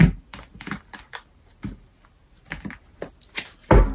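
A tarot deck being cut into piles and stacked back together by hand on a cloth-covered table: a scattered series of soft card taps and knocks. The loudest knock comes near the end.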